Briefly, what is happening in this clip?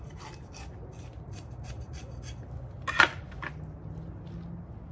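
Kitchen work at a sink.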